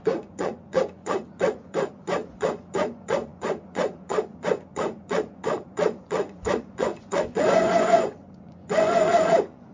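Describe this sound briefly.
Flour and ingredients tipped into a bread machine's pan with a few knocks and scrapes.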